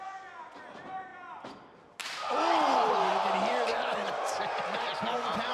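A wrestler's strike lands with a sharp slap about two seconds in, and a crowd in a hall erupts into loud cheering and shouting that carries on. Before the strike, scattered voices call out from the crowd.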